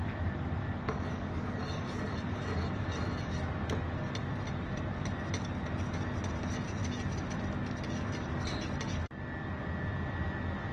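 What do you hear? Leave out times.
Steady mechanical drone with a thin constant whine.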